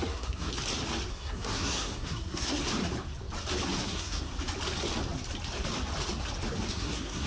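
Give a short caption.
Steady wind rumble on the microphone over choppy water lapping among wooden pier pylons, with birds cooing.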